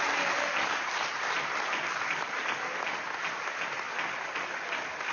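Large seated audience applauding, loudest at first and easing off slightly.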